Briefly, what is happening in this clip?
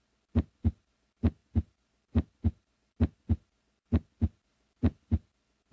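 Slow, steady heartbeat.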